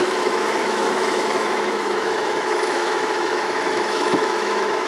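Toro eFlex battery-electric walk-behind reel mower, with a groomer unit fitted, running and cutting grass: a steady electric whine from the spinning reel over a rasping hiss of the cut.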